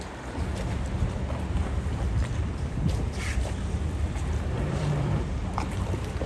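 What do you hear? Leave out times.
Low, steady rumble of a motor yacht's engines moving across a harbour, mixed with wind on the microphone and a few faint clicks.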